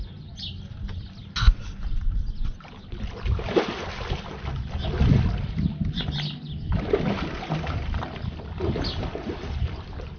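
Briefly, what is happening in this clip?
Water splashing as a hooked redtail catfish (pirarara) thrashes at the surface at the bank and is scooped into a landing net, with birds chirping now and then.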